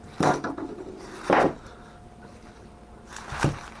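Wooden rifle stocks of two Spanish Mauser rifles knocking on the table as they are set down and shifted side by side: two sharp knocks about a second apart, the second the loudest, and a lighter knock near the end.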